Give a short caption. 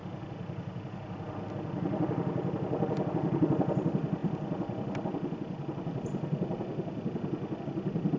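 Military aircraft flying overhead.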